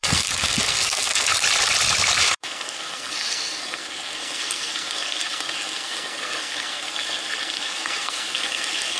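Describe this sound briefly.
Whole fish frying in hot oil in a wok over a wood fire: a steady sizzle, louder in two stretches and dropping between them at edit cuts. In the quieter last part there are a few light knocks.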